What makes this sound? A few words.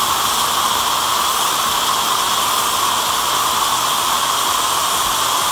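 pressure washer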